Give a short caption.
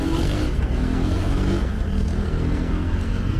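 Steady low rumble of road traffic passing along a town street.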